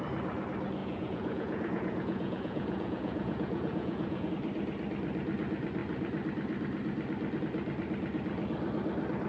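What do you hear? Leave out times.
An engine idling steadily, an even running hum that holds the same pitch and level throughout.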